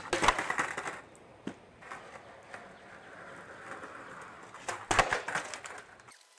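Skateboard on concrete: sharp clacks of the board popping and hitting the ground about half a second in, then wheels rolling. About five seconds in come more clacks as the board clatters down after a missed fakie 360 flip. About six seconds in the sound cuts to a much quieter background.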